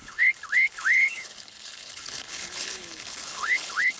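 A person's squeaky whistles calling a mink, each a short upward-sliding 'wheep': five quick ones, a pause of about two seconds, then four more near the end.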